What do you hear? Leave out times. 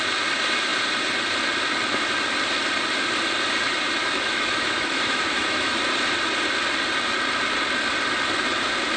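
A 13-inch cone fountain firework burning, giving off a steady, even hissing rush as it jets sparks.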